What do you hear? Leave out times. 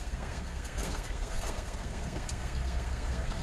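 Safari jeep engine running with a steady low rumble, heard from inside the open cab as it drives along a dirt track, with scattered knocks and rattles.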